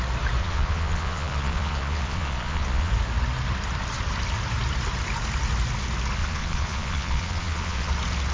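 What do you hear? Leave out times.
Small, shallow brook flowing over a pebbly bed between grassy banks: a steady babble of running water, with a steady low rumble underneath.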